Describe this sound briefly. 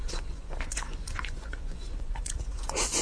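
Close-miked eating sounds of a soft, smooth cream cake: wet mouth smacks and clicks, irregular and scattered, with little chewing and occasional taps of a metal spoon in a plastic box.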